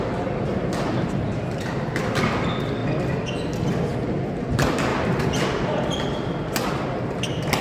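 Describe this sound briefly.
Badminton rally in a large sports hall: sharp racket-on-shuttlecock hits and footwork on the court, with short high squeaks and a hall echo, over a murmur of voices.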